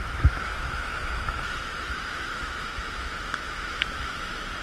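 Steady rush of a flooded river's fast-moving water, with a low rumble underneath and a single thump about half a second in.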